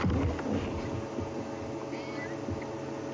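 A steady low hum holding several constant pitches. It sets in suddenly about a third of half a second in, with a few short, louder sounds at its start.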